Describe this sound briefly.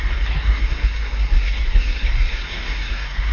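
Skis or a snowboard sliding and scraping over packed snow as a steady hiss, with wind buffeting the camera microphone as a low rumble.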